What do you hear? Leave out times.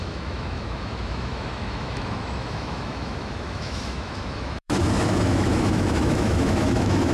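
Steady ambient rumble.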